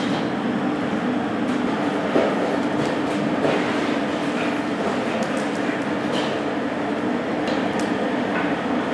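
A steady, even roar of noise with a few light clinks and knocks over it.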